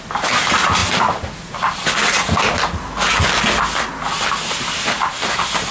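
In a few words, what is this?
cat toy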